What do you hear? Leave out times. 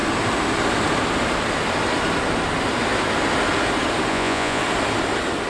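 Diesel engine of a John Deere 9510R articulated four-wheel-drive tractor running steadily under load as it pushes and packs corn silage with a dozer blade, a dense, continuous engine noise.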